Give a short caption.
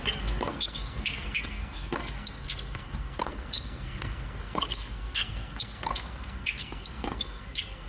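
Tennis rally on a hard court.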